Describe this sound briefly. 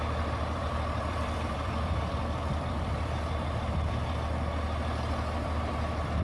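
Crane truck's Caterpillar C12 diesel engine running steadily under PTO load, driving the crane hydraulics while the boom slews, with a steady high whine over the engine note. The sound dips briefly a few times.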